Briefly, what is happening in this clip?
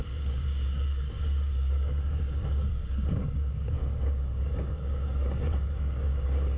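Yamaha YZF-R3's parallel-twin engine and the bike's motion while riding at steady speed: a loud, steady low rumble with no letup.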